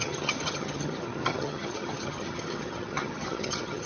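A metal fork beating thick sour yogurt in a white ceramic bowl, its tines clicking against the bowl in quick irregular ticks, with a couple of sharper clinks.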